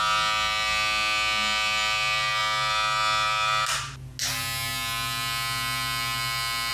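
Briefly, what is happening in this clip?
Two Gamma+ cordless hair clippers running one after the other with a steady electric buzz.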